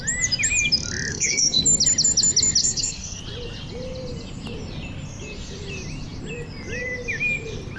Dartington, Devon, UK - soundcamp2015dartington wren